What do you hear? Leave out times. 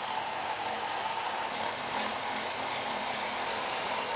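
Motor-driven polishing wheel spinning with the steel cleaver blade held against it.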